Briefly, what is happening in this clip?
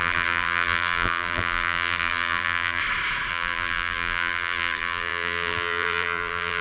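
Airbus A380-861's four Engine Alliance GP7270 turbofans running at raised power while the airliner holds still on the runway: a static engine run-up before takeoff.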